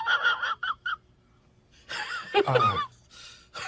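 Domestic cat vocalizing: a quick string of short, high meows in the first second, then a longer meow that bends in pitch about two seconds in.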